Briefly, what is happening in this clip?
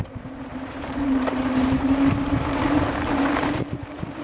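Wind buffeting and rattling rumble picked up by a handlebar-mounted camera on a moving bicycle.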